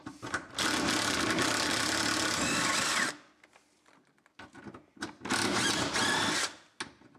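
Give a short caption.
Cordless drill backing screws out of the lift-mechanism brackets under a pop-up camper, run in five separate bursts with short pauses between.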